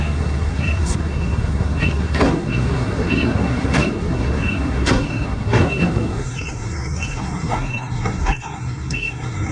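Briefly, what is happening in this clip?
Diesel engines of a crawler bulldozer and a dump truck running under load.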